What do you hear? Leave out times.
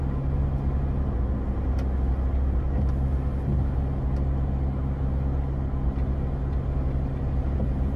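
Car engine and road noise heard from inside the cabin while driving: a steady low drone whose pitch steps up and down a few times.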